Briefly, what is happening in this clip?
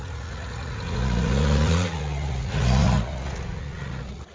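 Modified Willys-style 4x4 jeep engine revving again and again under load on a muddy off-road climb.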